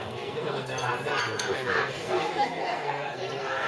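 Several people talking over one another at a dinner table, with occasional clinks of a porcelain soup ladle against china bowls.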